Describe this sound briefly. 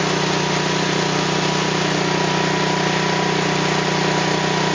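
Portable metal-roofing roll forming machine running with a steady hum.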